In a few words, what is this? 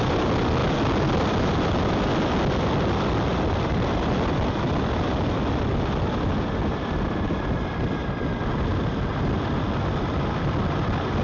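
motorcycle engine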